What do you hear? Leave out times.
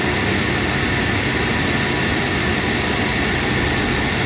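A steady, unchanging machine hum with a faint high whine over it.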